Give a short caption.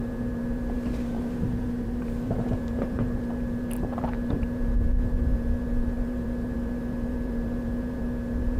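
Steady electrical hum.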